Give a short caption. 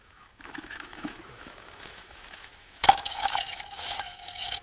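Crunching and rustling of dry forest undergrowth being stepped through and handled.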